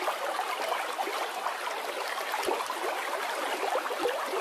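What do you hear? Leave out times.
Mountain stream rushing over rocks in whitewater: a steady, even water rush with small splashes in it.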